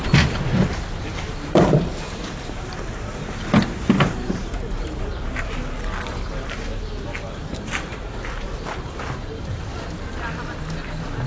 Maybachufer, Berlin, Deutschland - market walk
Soundscapes in the pandemic: walk over Maybachufer market, sunny afternoon in early spring, normally (and as you can hear from the many recordings around) this would be a crowded and lively place. not so now, almost depressed.
(Sony PCM D50, Primo EM172)
24 March 2020